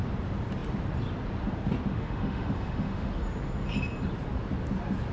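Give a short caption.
Busy downtown street ambience: a steady rumble of passing traffic with the chatter of pedestrians on a crowded sidewalk.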